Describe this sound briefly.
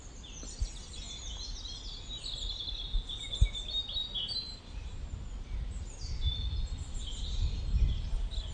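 Woodland birdsong.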